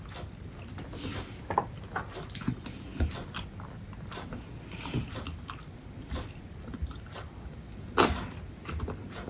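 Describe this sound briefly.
A person eating baked chicken and rice: faint chewing with scattered sharp clicks and taps.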